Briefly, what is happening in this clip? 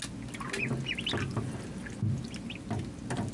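Ducklings paddling and splashing in shallow water in a plastic tub.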